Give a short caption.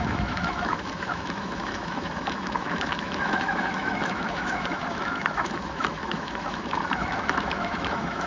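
Bicycle tyres rolling over a loose gravel path, a steady crunching crackle of stones under the wheels.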